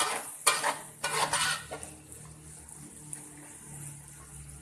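Flat metal spatula scraping and clanking against a wok while stir-frying sliced ginger, galangal and lemongrass in oil, with sizzling. Several sharp scrapes come in the first two seconds, then it goes quieter.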